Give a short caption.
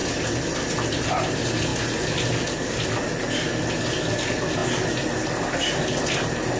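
Shower water running steadily and splashing on a tub floor, with small patters of drops.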